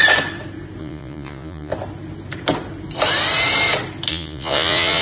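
Cordless screwdriver turning a BMW E39 xenon headlight's beam-adjuster screw, running in short bursts that each speed up and slow down, with a few light clicks between. The screw is driving the beam up and down to test the repaired adjustment mechanism.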